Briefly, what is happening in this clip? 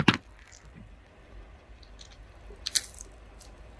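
Sharp cracks and snaps of something brittle breaking as it is crushed.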